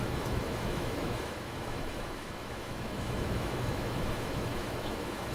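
Steady low background noise, then near the end a single sharp crack as a thrown dart strikes a computer monitor and shatters its screen.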